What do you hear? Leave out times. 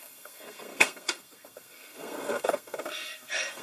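A few sharp clicks and knocks of small objects being handled, with some soft rustling in between.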